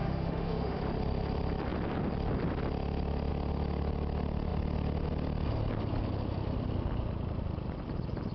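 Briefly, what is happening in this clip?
Go-kart engine running under way, its pitch sliding up and down with speed.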